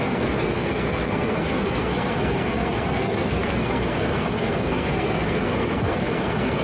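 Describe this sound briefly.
Mountain stream water rushing steadily, an even unbroken rush.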